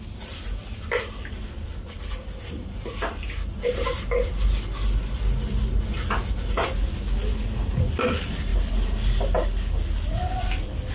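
Kitchen handling sounds as a thick marinade is scraped out of a plastic food-processor bowl onto a raw chicken in a glass bowl: scattered light knocks and scrapes of plastic against glass, with one sharper knock about eight seconds in.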